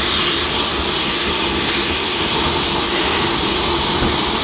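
Dyson V11 cordless stick vacuum running steadily through its crevice tool, sucking dust and fluff out of the gap in a vacuum cleaner's beater bar. A steady rush of air with a thin, high whine on top.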